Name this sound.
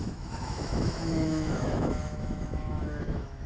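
model plane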